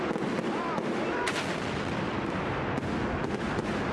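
Salute fireworks display: a dense, continuous barrage of crackling and popping bursts, with one sharper crack about one and a half seconds in.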